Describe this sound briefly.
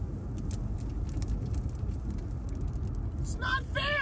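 Car interior noise while driving on a wet highway in the rain: a steady road and engine rumble with tyre-spray hiss.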